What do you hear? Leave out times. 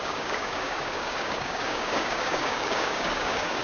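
Small sea waves washing in among rocks and onto a sandy shore.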